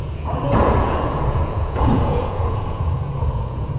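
Racquetball rally in an enclosed court: two sharp hits of racquet and ball, the first a little under a second in and the second about a second later, over a steady low rumble.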